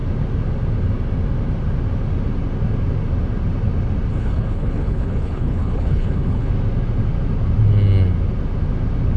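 Steady low hum and hiss inside the cabin of a Mazda CX-5 with the engine running and the climate fan blowing, and a short click near the end.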